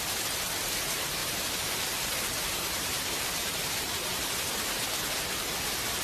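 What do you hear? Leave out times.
Steady rain falling, an even hiss with no changes, strongest in the high range.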